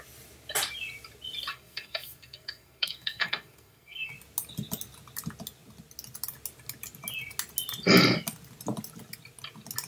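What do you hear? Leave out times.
Irregular clicking and tapping, most like typing on a computer keyboard, with three louder short noisy bursts.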